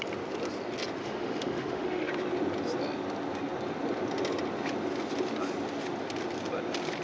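Ride noise from inside a moving vehicle: a steady rumble with frequent small clicks and rattles.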